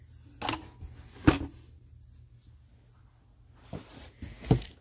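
Handling and movement noises: a few soft rustles and knocks, with one sharper knock about one and a half seconds in and a cluster of small knocks near the end.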